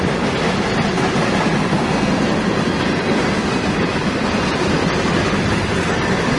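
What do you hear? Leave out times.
Mixed freight train of hopper and tank cars rolling past at speed: a steady rumble of the cars with the wheels clicking over rail joints, unbroken throughout.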